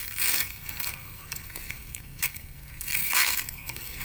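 Coconut husk being torn apart by hand: several short ripping, crackling pulls of dry fibre, with one sharp crack about halfway through.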